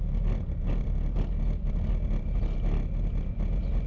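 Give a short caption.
Riding noise from a bicycle ride: a steady, loud low rumble of wind on the microphone and tyres on pavement, with many small rattles and clicks.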